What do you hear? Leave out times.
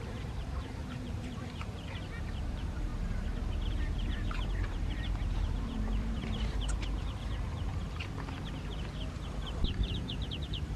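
Chickens clucking.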